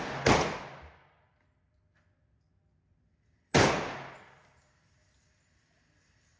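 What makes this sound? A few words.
gunshot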